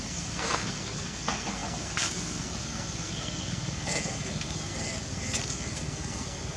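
Steady low outdoor rumble, like distant traffic or wind, with a few faint clicks and brief high chirps over it.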